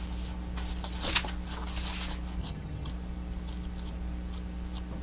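Soft rustling of Bible pages being leafed through by hand, with one slightly louder rustle about one and a half seconds in, over a faint steady electrical hum.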